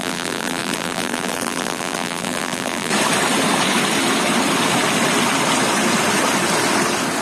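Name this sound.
stream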